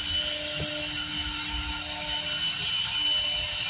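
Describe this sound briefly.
CNC router spindle running at speed with its bit cutting through 18 mm PVC board: a steady high whine over the hiss and rumble of the cut.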